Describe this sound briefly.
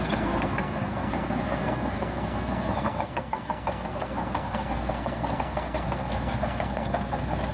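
Shantui DH17C2 bulldozer's diesel engine running steadily, with a rapid metallic clatter from its steel tracks as it works in sand.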